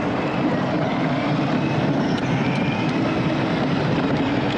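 Battery-powered ride-on toy motorcycle and quad running along a concrete path: a steady electric-motor and gearbox whine under the loud rumble of hard plastic wheels on concrete. It cuts off abruptly near the end.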